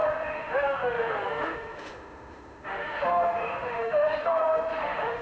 Sounds of unknown professions, mobile megaphone amplified fruit vendour in Budapest
A little red car packed with fruit and vegetables arrives at the foot of a monolithic soviet era residence building. Two men get out, one prepares to display the goods, the other walks up and down advertising what is on sale with the help of a megophone, making his voice be carried to the upmost storeys.